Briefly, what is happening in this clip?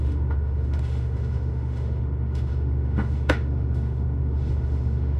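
Hello Kitty toy kitchen pieces being handled: scattered light clicks and knocks.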